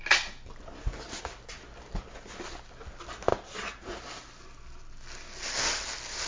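Cardboard box being opened by hand: flaps pulled back, with a few sharp knocks and scrapes. From about five seconds in, plastic shopping bags used as packing rustle and crinkle as they are pulled out of the box.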